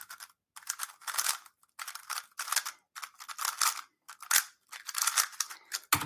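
Plastic 3x3 speed cube turned very fast in a timed speedsolve: rapid clicking and clacking of the layers in quick flurries with short pauses between them.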